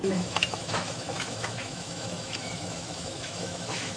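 Water boiling hard in the steel bottom pan of a steamer: a steady hiss and bubbling with scattered light pops.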